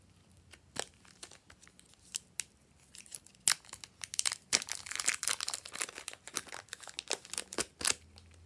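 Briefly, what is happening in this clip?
Thin plastic wrappers crinkling and tearing as soft modelling clay is squeezed out of them, in several crackly bursts with quiet gaps between.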